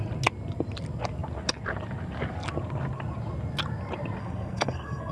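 Close-miked chewing with wet lip smacks as a person eats rice and milkfish by hand. There are sharp mouth clicks every second or so.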